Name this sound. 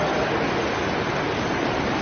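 room tone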